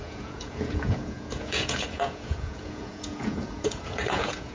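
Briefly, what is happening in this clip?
A metal spatula scraping and knocking against a metal wok while stirring ridge gourd pieces into a boiling curry.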